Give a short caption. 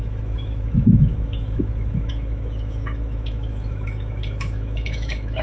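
JCB 3DX backhoe loader's diesel engine running steadily while it works.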